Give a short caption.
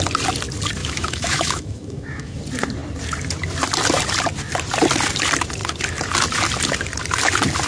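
Gritty chunks crumbled by hand into a tub of water: grains and crumbs pattering and trickling into the water with a steady crunching crackle and a few sharper cracks, and water sloshing as the hands work in it.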